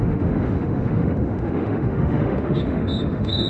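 Wind buffeting the microphone, with a referee's whistle near the end: two short blasts about three seconds in, then one longer blast, signalling the end of the half.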